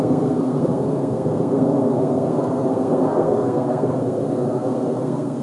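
Low steady engine drone, rising slightly about three seconds in.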